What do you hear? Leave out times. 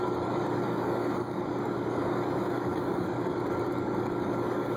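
Heavy tow truck's diesel engine running steadily under the recovery work.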